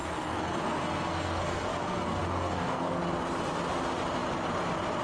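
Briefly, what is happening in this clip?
Street traffic noise with a large vehicle's engine running.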